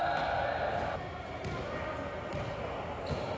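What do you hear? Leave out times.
Indoor volleyball being played in a large echoing gym: repeated sharp slaps of hands and forearms on the ball, mixed with players' shouted calls.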